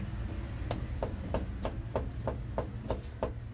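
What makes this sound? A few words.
cleaver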